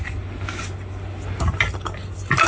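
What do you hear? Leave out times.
Cat pawing at a wooden treat puzzle toy with a clear plastic ball on a spring: light scratching and small clicks.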